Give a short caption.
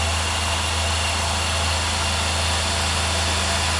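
Steady running of the machinery on a tomato factory's receiving and washing line.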